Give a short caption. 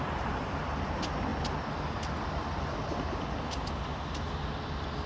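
Diesel-electric locomotive engines running steadily.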